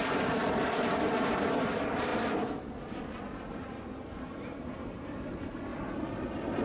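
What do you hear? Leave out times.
F/A-18 Hornet jet making a low pass with gear and hook down: a continuous jet roar with a wavering, phasing sweep.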